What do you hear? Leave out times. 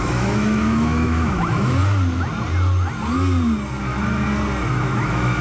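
Electric motors spinning an RC hovercraft's Master Airscrew 11x10 thrust propellers, whining up and down in pitch again and again as the throttle is worked. A steady hum from the lift fan holds underneath.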